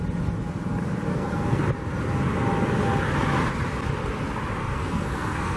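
A vehicle passing, its noise swelling and fading about two and a half to three and a half seconds in, over steady wind buffeting the microphone.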